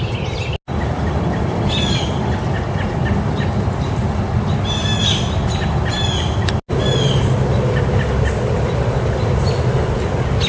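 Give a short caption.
Birds chirping and calling over a steady low rushing noise.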